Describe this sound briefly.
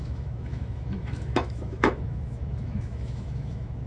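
Rustling and crackling of artificial flower stems and foliage being handled and pushed into the arrangement.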